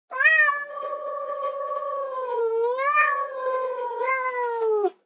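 A cat giving one long meow of about five seconds. It holds a fairly steady pitch, rises briefly a little past the middle, and sags as it stops.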